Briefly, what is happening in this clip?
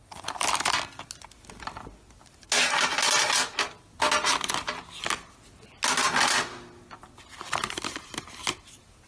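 Plastic paint markers clattering and clicking as they are picked up and dropped into a tin lunchbox, in irregular bursts of knocks and rattles with short pauses between.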